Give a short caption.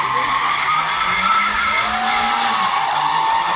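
Mitsubishi Lancer Evolution's turbocharged four-cylinder engine revving up and down over and over as the car slides round in circles, its tyres squealing almost without a break.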